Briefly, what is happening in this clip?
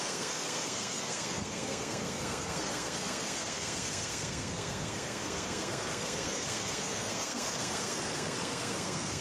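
Rough sea waves breaking and surging against a sea wall, a steady rush of surf and spray with wind.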